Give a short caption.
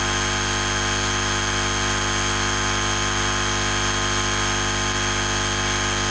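Steady electrical hum and hiss: several constant tones over an even noise floor, with nothing else happening.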